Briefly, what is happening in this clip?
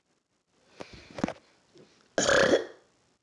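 A person belching.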